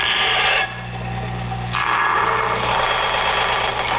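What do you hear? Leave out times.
Kalamazoo belt grinder running with a steady motor hum while the edge of a Kydex thermoplastic holster is pressed against the moving abrasive belt, giving a scraping sanding sound.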